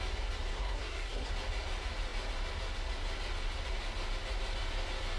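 Steady low rumble with an even hiss over it; the hiss drops away suddenly near the end while the rumble goes on.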